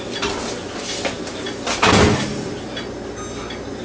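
Microwave oven door handled with a small click, then shut with a single loud thud; a faint steady hum follows as the oven starts running.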